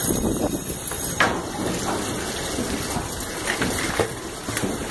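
Footsteps of several people on a metal marina gangway, with a few sharp knocks, about one and a half seconds in and near four seconds, under a steady rush of noise.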